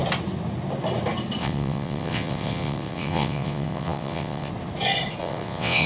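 Bubble-wrap packaging and a cardboard box being handled: scattered clicks and crinkles over a steady low hum, with a louder rustle near the end.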